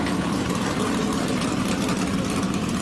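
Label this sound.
race car engine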